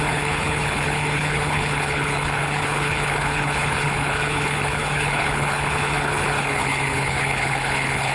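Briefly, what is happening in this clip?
Radio-control model airplane's motor and propeller running steadily, heard up close from a camera mounted on the airframe.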